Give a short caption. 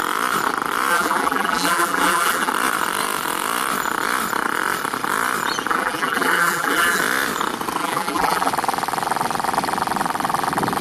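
Toyan FS-L200 two-cylinder four-stroke nitro model engine in an RC crawler, running and revving up and down, with several sudden changes in its sound.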